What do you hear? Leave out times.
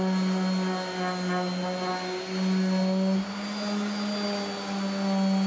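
DeWalt random orbital sander running steadily while sanding the edge of a walnut slab.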